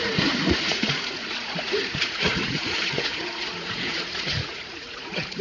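Pool water splashing and sloshing as people thrash about in it, with a sharp slap of water about two and a half seconds in.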